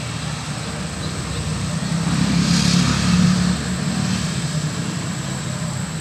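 A motor vehicle passing: a low engine hum that grows to its loudest about three seconds in and then fades back into a steady background hum.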